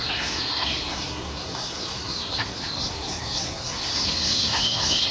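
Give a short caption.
A flock of coots calling at once.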